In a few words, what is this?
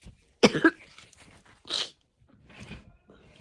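cough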